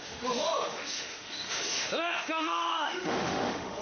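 Shouts and yells in a wrestling ring, with a long drawn-out yell about two seconds in, and sharp thuds of a wrestler's body hitting the ring mat.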